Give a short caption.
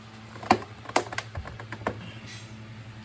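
Plastic parts of a vacuum cleaner's housing being handled and fitted by hand: scattered sharp clicks and knocks of plastic, bunched in short clusters, over a steady low hum.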